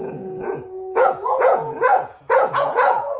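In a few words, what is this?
dog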